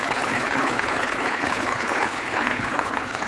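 Audience applauding, the clapping tapering off slightly near the end.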